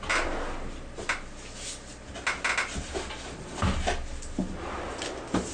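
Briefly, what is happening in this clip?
Scattered knocks and rustles of handling.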